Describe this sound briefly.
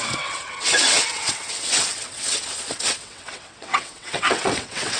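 Wooden pallets and boards being handled and shifted, giving repeated irregular knocks and clatter of wood on wood.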